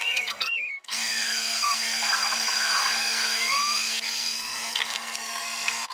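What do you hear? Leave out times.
Small machine motors whirring, their pitch gliding up and down as they speed up and slow down.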